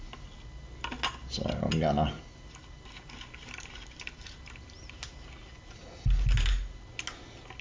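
Plastic and metal parts of a Dremel Workstation clicking and knocking as they are handled and fitted together, with a loud low thump about six seconds in.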